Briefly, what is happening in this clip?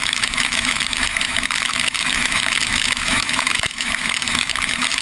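Steady rushing wind and road noise of a moving vehicle, picked up by a camera mounted outside on its roof, with fine ticking that fits raindrops striking the camera.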